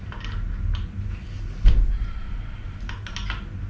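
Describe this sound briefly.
Hand tools and metal fittings clicking and clinking while hoses and a steel line are fitted to an engine.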